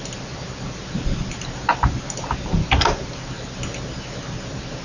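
A few faint clicks from a computer mouse and keyboard, the loudest about three seconds in.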